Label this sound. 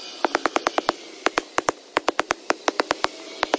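hand tamper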